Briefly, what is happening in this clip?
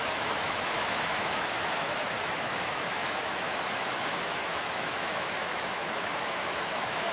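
Steady rushing of surf and moving water at a river mouth, an even hiss with no breaks.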